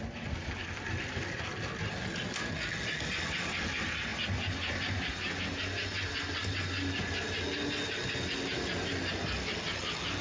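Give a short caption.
American Flyer S-gauge toy steam locomotives running on the layout.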